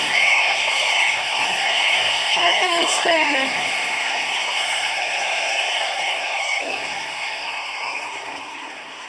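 Several voices shouting and talking over a dense background of sound, steadily fading out over the second half.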